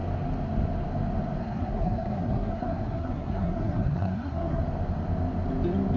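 Jeep Rubicon running steadily at low speed: an even, low engine and drive rumble.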